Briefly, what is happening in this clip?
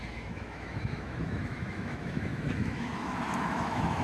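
Street traffic: cars passing on the road.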